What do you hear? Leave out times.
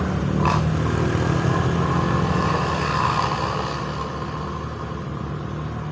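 Road traffic taking a bend: engines of cars, a van and motorcycles rising and fading as each one goes by.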